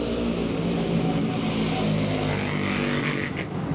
Santiago de Cuba, calle cerca del carpintero